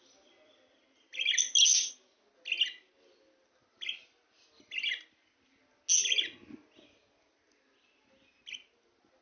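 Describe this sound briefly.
Pet budgerigars chirping.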